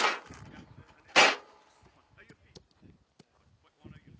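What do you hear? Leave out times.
Footballs being struck hard in a shooting drill.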